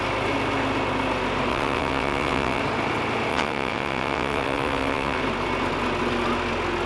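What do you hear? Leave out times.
Diesel engine of a John Deere farm tractor running steadily.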